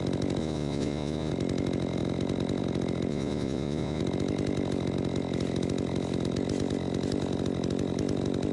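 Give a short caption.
Gas chainsaw idling steadily on the ground at a constant low engine speed, not revved or cutting.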